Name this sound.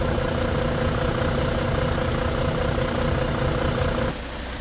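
truck engine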